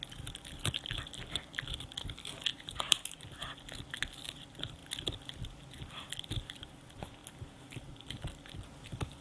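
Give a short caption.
French bulldog gnawing and crunching a hard cow-stick chew with its side teeth: a steady run of irregular crunches and wet chewing clicks.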